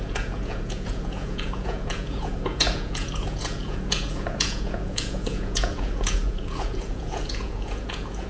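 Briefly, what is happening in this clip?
Close-up chewing and biting of ripe jackfruit flesh, with many short wet mouth clicks and smacks spread irregularly throughout. A steady low hum runs underneath.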